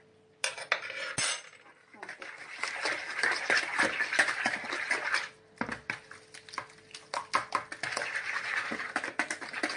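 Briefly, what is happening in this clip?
A metal wire whisk beating a thin egg, sugar and oil mixture in a bowl: rapid clicking and scraping of the wires against the bowl in long stretches with short pauses.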